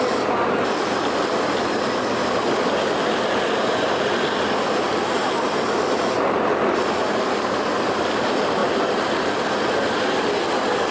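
Kingtex direct-drive 4-needle, 6-thread flat-seamer industrial sewing machine running steadily at speed while stitching knit fabric: a dense, continuous mechanical whirring rattle. Its upper hiss dulls briefly about half a second in, again midway, and near the end.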